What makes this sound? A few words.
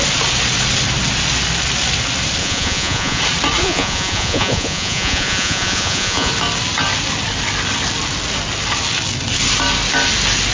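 frying food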